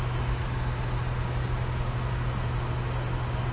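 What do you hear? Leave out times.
Airliner cockpit noise at cruise altitude: an even rush of air with a steady low hum underneath.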